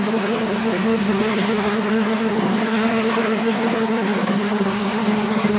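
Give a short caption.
DJI Mavic quadcopter's four propellers whining steadily in flight, heard up close from a camera mounted on the drone's body. The pitch shifts slightly a few times as the motors change speed.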